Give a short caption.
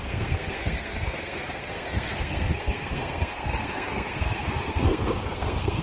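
Wind gusting on the microphone, with the steady wash of waves breaking on a rocky beach.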